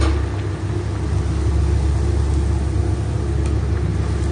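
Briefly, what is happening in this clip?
Poori deep-frying in hot oil: steady sizzling and bubbling over a low hum, with a few sharp clicks.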